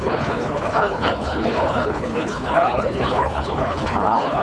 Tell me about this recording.
Muddling ourselves through all the other guests, we finally could catch some places in this open-air-cafe. The we ordered our drinks in this warm summernight.